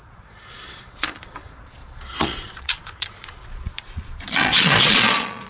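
Hand tools and screws being handled on a wooden deck: scattered clicks and taps, then a loud scraping rattle just before four and a half seconds in.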